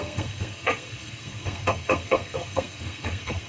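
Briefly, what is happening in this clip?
Kitchen utensils knocking and clinking irregularly against a dish while food is worked by hand.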